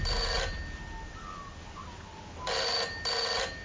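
Old rotary telephone's bell ringing in a double ring-ring, twice: one pair at the start and another about three seconds in. A low boom fades away under the first second.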